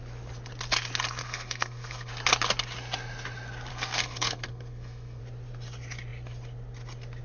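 Paper wrapper of a baseball card pack being torn open and crinkled, in three short bursts about one, two and a half, and four seconds in. A steady low hum runs underneath.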